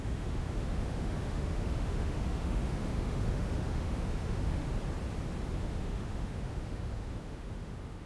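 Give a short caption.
Simulated ocean wave made from shaped noise.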